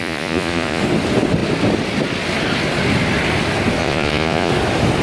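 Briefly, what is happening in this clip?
Air New Zealand Boeing 777's twin jet engines at takeoff power as it climbs out: a steady, crackling jet rumble.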